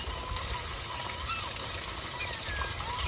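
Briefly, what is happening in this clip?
Shallow water trickling and running steadily through a muddy channel, with several short, high chirps scattered over it.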